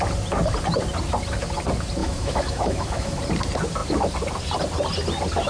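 Soft handling noises of gloved hands working roe bait in a plastic tub: scattered small clicks and ticks over a low steady rumble.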